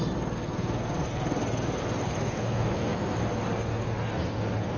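Two helicopters flying low overhead, their rotors and engines making a steady noise.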